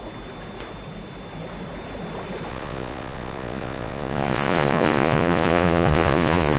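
Rushing whitewater of river rapids, faint at first and then swelling to a loud, steady rush about four seconds in.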